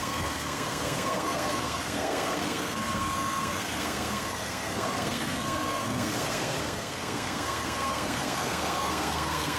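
Dyson V15 Outsize cordless stick vacuum running steadily as its laser floor head is pushed over a laminate floor: a steady rush of suction air with a thin high motor whine over it.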